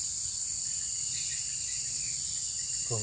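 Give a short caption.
Steady, high-pitched chorus of insects droning.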